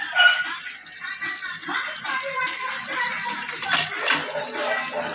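A pot of kare kare stew bubbling on a simmer, with soft irregular pops a few times a second. Two sharp clicks come about three and a half seconds in.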